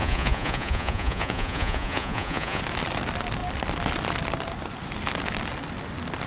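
Steady rain: an even hiss of rainfall with many scattered sharp taps of individual drops landing close by.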